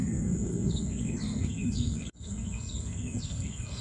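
Summer garden ambience: a steady high-pitched insect drone with a bird repeating short descending notes, over a low background rumble. The sound cuts out for an instant a little past halfway.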